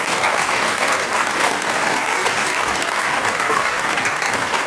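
A large audience applauding, many hands clapping steadily.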